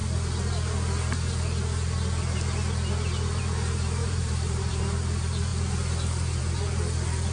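Honeybee swarm buzzing: a steady, low hum of many wings that holds even throughout.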